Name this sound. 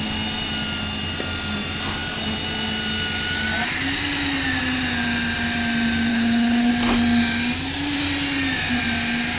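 concrete vibrator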